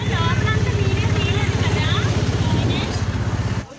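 Motorcycle engine running steadily with a pulsing beat while riding along a road, with voices talking over it. It cuts off abruptly just before the end.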